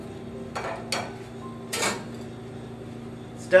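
Three light metallic clanks of a whisk and saucepans being handled on a stovetop, about a second in and again about two seconds in, over a steady low hum.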